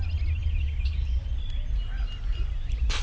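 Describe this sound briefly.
Wind buffeting the microphone with a low, fluttering rumble, over many small birds chirping and singing in the background.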